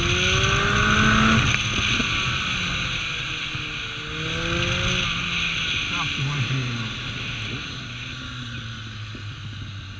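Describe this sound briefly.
Kawasaki ZRX1200 inline-four engine heard from the rider's seat, its pitch rising and falling as the bike accelerates and changes gear, over steady wind rush on the microphone.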